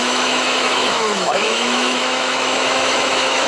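Countertop blender motor running hard on a load of raw vegetables and apple chunks, a steady high whir. About a second in its pitch dips sharply and recovers, the motor briefly bogging down under the load.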